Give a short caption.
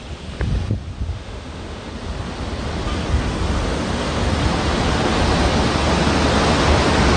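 Wind buffeting the microphone.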